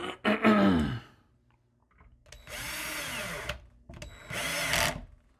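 Cordless drill/driver working the tweeter's mounting screws on a bookshelf speaker, run in three short spells. In the first spell the motor's pitch falls as it slows.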